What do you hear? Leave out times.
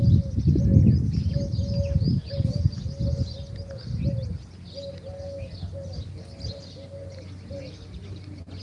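Small birds chirping continuously.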